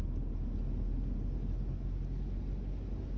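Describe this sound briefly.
Steady low rumble of a moving car's engine and tyres on the road, heard from inside the cabin.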